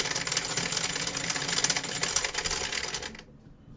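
Push-button electric dice roller running: two dice rattle rapidly against its clear plastic dome over a low motor hum, then stop about three seconds in.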